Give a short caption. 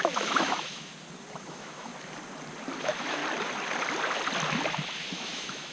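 Small waves lapping onto a shore of coarse quartz grains.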